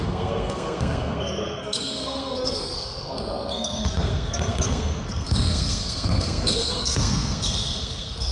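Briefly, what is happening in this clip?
A basketball bouncing and being dribbled on a hardwood gym floor, with many sharp thuds and sneakers squeaking in short, high-pitched chirps. Players call out and shout to each other, and it all echoes in the big hall.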